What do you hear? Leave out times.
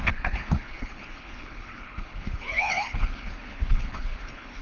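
Water splashing and sloshing with knocks from a GoPro camera handled in and around an indoor swimming pool, echoing in the hall.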